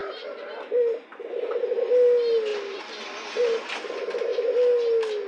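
Domestic doves cooing: a repeated low coo, a short note followed by a longer note that falls in pitch, recurring every couple of seconds.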